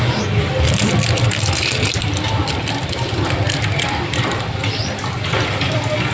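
Small clicks and rattles of craft pieces being picked up and handled on a hard tiled floor, densest for about a second starting half a second in, with a few lighter taps later.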